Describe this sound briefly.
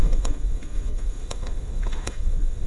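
A bass in a landing net being hauled aboard a kayak.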